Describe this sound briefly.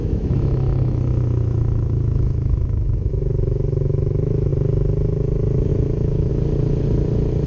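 Motorcycle engine running while riding, heard from a helmet-mounted camera, its note falling and rising again several times as the speed changes.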